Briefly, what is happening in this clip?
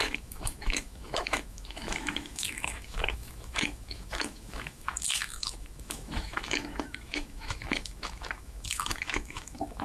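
Close-miked eating sounds of a person chewing and biting chocolate cake and ice cream.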